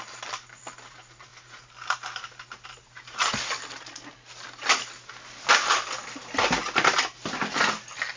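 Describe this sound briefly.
Plastic-packaged fishing lures being rummaged through in a cardboard box: irregular clattering, clicking and crinkling of the blister packs and bags as they are shuffled and lifted out.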